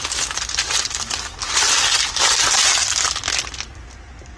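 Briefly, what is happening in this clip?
Small plastic baggies of diamond-painting drills crinkling as they are handled.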